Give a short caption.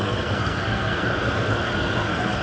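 Rotating mesh-drum chile roaster running, its burners firing beneath the turning drum: a steady, even rushing roar throughout.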